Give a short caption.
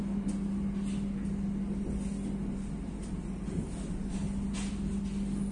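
Passenger train sound: a steady rumble under a constant low hum, with scattered short clicks and knocks.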